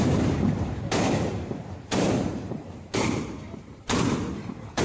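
Daytime ground firework tubes set off in a row, one loud bang about every second, six in all. Each bang is followed by a fading rush of noise before the next.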